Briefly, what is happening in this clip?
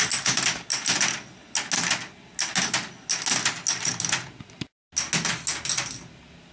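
Plastic balls rattling and clattering through a K'nex ball machine's track paths.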